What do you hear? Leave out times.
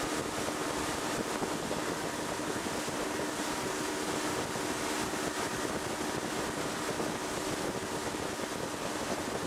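Boat motor running steadily under way, a constant hum, with wind buffeting the microphone.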